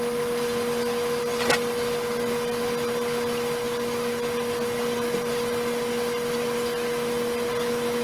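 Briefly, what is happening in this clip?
Desktop computer running.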